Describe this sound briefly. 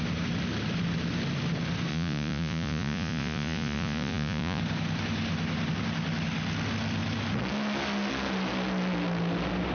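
Loud, steady drag-racing engine noise at the strip, with steady low engine tones under a dense wash of noise.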